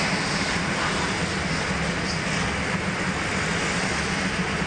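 Four-stroke petrol go-kart engines running steadily at low speed with an even drone, with no revving.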